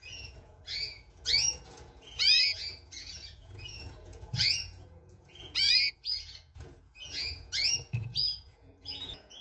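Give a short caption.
Domestic canaries calling.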